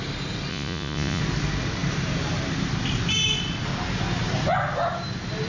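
Street traffic of passing motorbikes, a steady low engine rumble, with a short horn toot about three seconds in.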